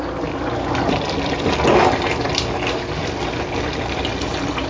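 Rice and spiced stock bubbling in a large aluminium pot while a steel ladle stirs through it, with one louder stir about two seconds in.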